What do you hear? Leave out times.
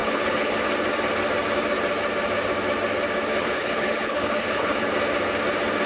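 Metal lathe running as it turns down a steel bar with a carbide-insert tool: a steady machine whine with a cutting hiss.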